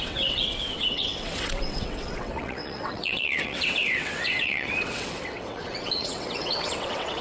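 Wild birds chirping in short clusters of quick bending high calls, near the start and again midway, over a soft steady outdoor background hiss.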